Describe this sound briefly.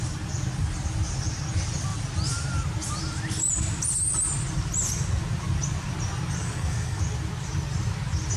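Baby macaque crying.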